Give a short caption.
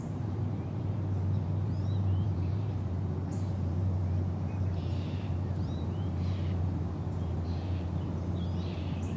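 Outdoor ambience.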